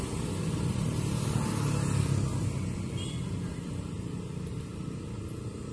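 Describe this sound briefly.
Motorcycles and a bajaj auto-rickshaw running at a railway level crossing: a steady mix of small engines idling and pulling away, swelling and fading as they pass.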